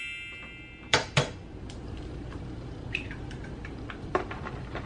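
A frying pan clanks down on a gas stove and rings briefly. About half a second in come two sharp cracks as an egg is cracked, followed by a faint steady hiss with a few small clicks as the egg goes into the oiled pan.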